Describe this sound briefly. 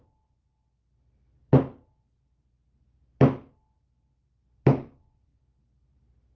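Tack hammer striking a paint-covered hard panel.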